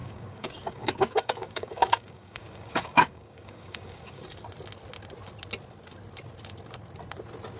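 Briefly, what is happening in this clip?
Metal cookware clinking, knocking and scraping: a steel bowl and a metal spatula against an iron wok as a steamed rice-coconut pancake is uncovered, loosened and lifted out.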